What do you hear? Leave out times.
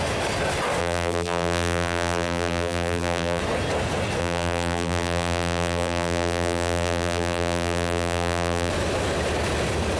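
Freight cars of a mixed freight train rolling past, steel wheels running over the rail in a steady rumble.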